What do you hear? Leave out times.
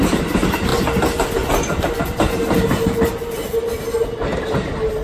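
E257 series 2500 electric multiple unit running past along the platform: a steady rumble with its wheels clacking over the rail joints.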